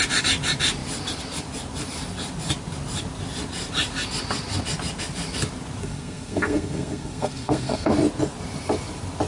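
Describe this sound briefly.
Wet-and-dry abrasive paper (1200 grit) rubbed by hand over small undercoated die-cast metal toy-truck parts, flatting the primer.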